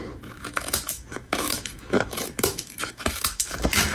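Small craft scissors snipping off the overhanging ends of cardstock strips: a quiet, irregular series of short, sharp snips.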